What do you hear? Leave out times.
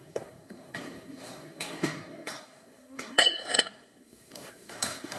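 Porcelain tableware knocking and clinking as pieces are handled and set down.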